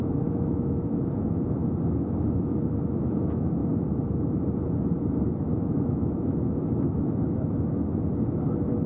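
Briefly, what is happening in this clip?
Steady cabin roar of an Airbus A320neo on approach, heard from a seat over the wing: the Pratt & Whitney PW1100G geared turbofan engines and airflow over the wing with flaps extended, with a faint steady tone running through it.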